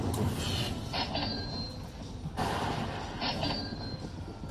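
Magic Pearl Lightning Link slot machine's win-celebration effect: a loud rumbling, crackling noise that plays while the win meter counts up. It starts over about two and a half seconds in, with short high chimes between.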